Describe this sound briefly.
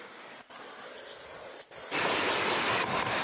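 Pump-up pressure sprayer hissing as it mists cleaner through its wand nozzle.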